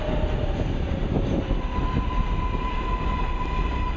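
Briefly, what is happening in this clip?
R188 subway train pulling into the station, its cars rolling past close by with a steady rumble of wheels on rail.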